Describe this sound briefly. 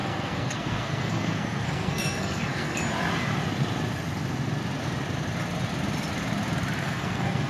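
Street traffic going by steadily.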